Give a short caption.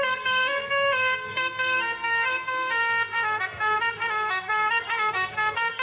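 Bus basuri horn, a multi-trumpet 'telolet' horn, playing a continuous tune of quick stepped notes.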